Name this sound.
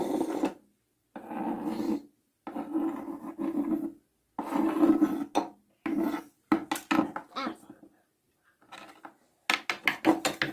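plastic toy scraping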